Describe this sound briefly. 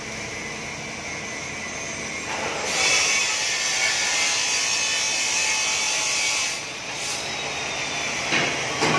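Steady workshop machinery noise in a steel-frame bus body-building shop.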